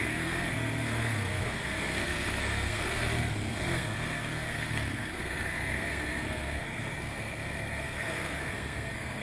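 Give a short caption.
ATV engine running steadily as the quad drives along a wet gravel trail, with tyre and wind noise.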